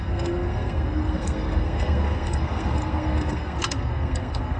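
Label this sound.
ratchet wrench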